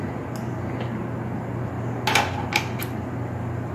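Light metallic clicks from the small steel parts of a Glock trigger mechanism housing and its spring being turned and fitted by hand: a few scattered ticks, with a short cluster of clicks about two and a half seconds in, over a steady low hum.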